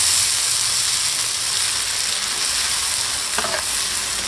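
Chopped long beans and chillies sizzling as they stir-fry in an earthenware wok, turned with a perforated metal spatula. A few sharp clicks of the spatula come about three and a half seconds in.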